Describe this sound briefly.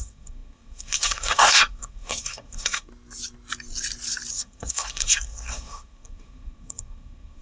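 Notebook paper being handled and rustled, with a page of a spiral notebook turned and a loose sheet shifted on it, in short irregular bursts.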